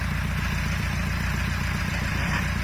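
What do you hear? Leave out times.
Massey Ferguson tractor's diesel engine idling steadily at an unchanging pitch.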